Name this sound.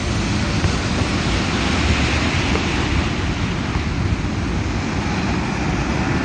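wet-road traffic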